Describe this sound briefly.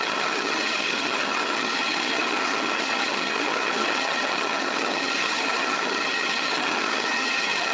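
Narrow-gauge coal train wagons rolling steadily past close by: a continuous rumble of wheels on rail with a steady high-pitched whine over it.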